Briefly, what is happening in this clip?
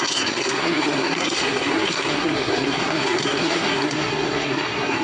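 A flameless self-heating pack reacting with water in its container: a steady bubbling hiss that grows gradually louder. Scattered clicks and clatters of a plastic food container being handled run through it.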